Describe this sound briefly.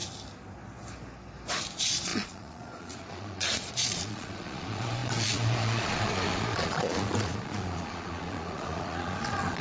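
Spoonfuls of sugar being scooped from a container and tipped into a stainless-steel mixing bowl of melted butter and semolina, with scattered light clicks and taps of the spoon, over a faint low hum.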